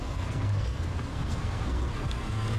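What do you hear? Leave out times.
City street ambience: road traffic going by, under a steady low rumble.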